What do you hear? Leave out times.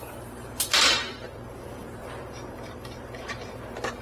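Scattered clicks, taps and knocks of tools and service equipment being handled and set down.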